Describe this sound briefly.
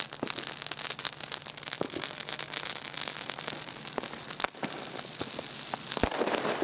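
Fireworks going off at close range, crackling and popping almost without a break.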